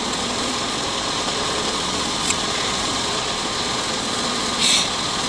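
Steady room noise: an even hiss with a faint low hum, a single small click a little before halfway, and a quick breath in near the end.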